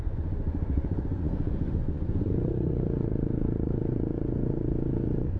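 Motorcycle engine running steadily while riding at about 50 km/h, heard from on the bike itself, with road and wind noise. The engine note grows a little stronger about two seconds in and eases briefly near the end.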